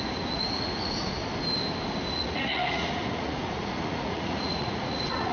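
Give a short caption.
Steady rushing background noise of a large indoor hall, with faint distant voices and a thin high whine that comes and goes.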